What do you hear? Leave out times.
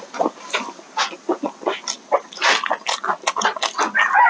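Soft clicks and chewing from eating rice with chopsticks.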